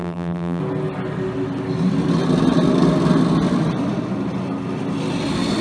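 Intonarumori noise machines droning: a steady rumbling, grinding hum with a few low tones that shift in pitch partway through.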